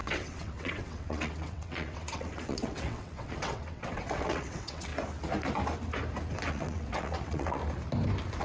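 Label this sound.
horse hooves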